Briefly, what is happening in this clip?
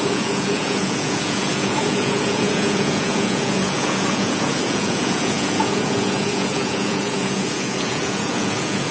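Steady plant noise of a steel melt shop during a furnace tap of molten metal into a ladle: a continuous loud hiss over a steady low machinery hum.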